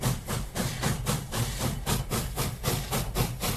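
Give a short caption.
Nevada Northern 81, a Baldwin 2-8-0 steam locomotive, working hard with a train.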